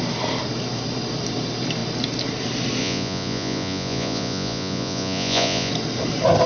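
Distilled water poured from a plastic jug into a plastic container, trickling onto a dry disc of peat soil, with a few small clicks and a brief louder sound near the end.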